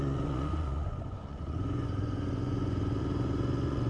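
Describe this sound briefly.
Royal Enfield Interceptor 650's parallel-twin engine under way, heard from the rider's helmet camera, its note climbing slowly as it pulls.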